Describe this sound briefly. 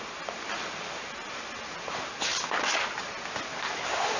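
A hand-held storybook being handled, its paper pages making several short rustling swishes.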